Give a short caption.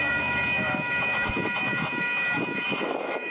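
Union Pacific freight train approaching behind GE diesel locomotives: steady engine rumble with a high whine of several held tones over it.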